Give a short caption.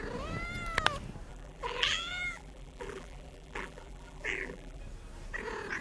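Kittens meowing.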